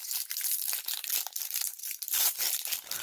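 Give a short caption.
A Magic.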